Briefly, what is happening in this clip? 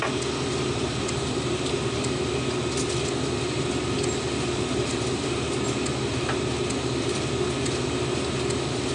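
Canon inkjet photo printer running as it prints a photograph and slowly feeds the sheet out: a steady mechanical hum.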